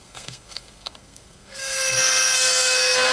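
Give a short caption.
Small metal and antler parts of a miniature pocket knife clicking and tapping faintly as they are handled and fitted together.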